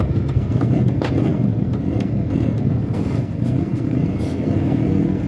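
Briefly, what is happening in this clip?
Steady rumble of motor vehicle engines, with a few short, sharp knocks and clicks scattered through it.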